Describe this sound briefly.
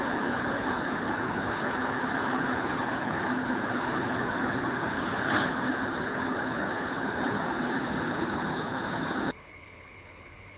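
Distant excavator diesel engine running steadily under heavy hiss.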